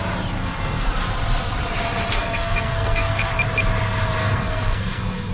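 Electric ducted fan of a Freewing Intruder RC jet, an AvantiS v2 fan and motor, whining steadily in flight just after takeoff; its pitch drops a little about four and a half seconds in. Midway there is a quick run of short beeps from the radio transmitter as the trims are adjusted.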